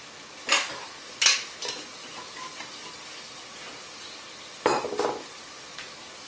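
Kitchen clatter of glass jars and utensils: single sharp knocks about a half and one and a half seconds in and a short cluster of rattles about four and a half seconds in, over the low steady sizzle of chicken frying in a pot.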